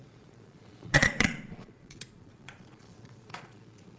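Handling noise at a wooden lectern close to its microphone: two sharp knocks about a second in, then a few lighter clicks as things are set down and moved on the lectern.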